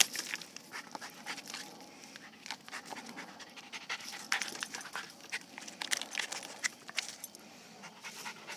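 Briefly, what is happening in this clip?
A Havanese dog panting and sniffing hard at a log, with dry leaves crackling and rustling as it digs and pushes about.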